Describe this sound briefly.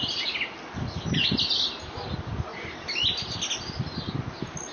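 Many short, high bird chirps and twitters, with irregular low knocks and scuffs in a few bursts: a common blackbird pecking at a walnut shell on bare soil.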